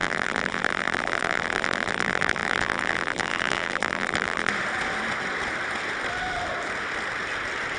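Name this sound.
applause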